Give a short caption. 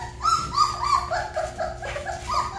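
Three-week-old Great Bernese puppies whining and squeaking in rapid strings of short, high cries, in three bouts with quieter lulls between.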